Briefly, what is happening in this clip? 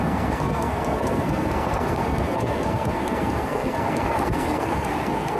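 Car engine and road noise heard from inside the cabin while driving.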